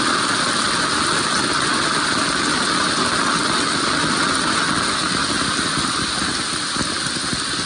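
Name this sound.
rain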